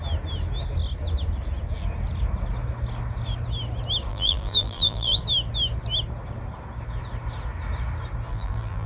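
Twatwa (large-billed seed finch) singing: a fast run of short, high whistled notes, several a second, loudest near the middle and stopping about two-thirds of the way through, over a steady low rumble.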